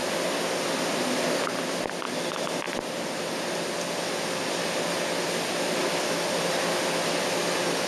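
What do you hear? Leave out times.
Steady background hiss.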